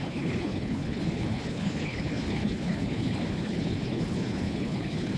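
Steady wind rumble on the microphone, with a few faint bird chirps.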